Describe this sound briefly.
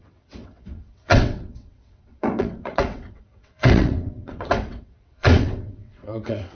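Dryer lint screen slid back into its slot with rustling and knocks.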